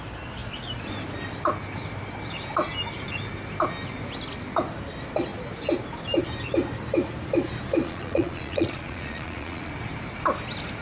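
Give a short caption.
Watercock calling.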